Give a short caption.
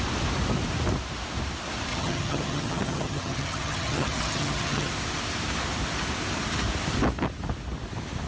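Tornado-force storm wind blowing hard with heavy rain, buffeting the microphone in a dense, steady rush.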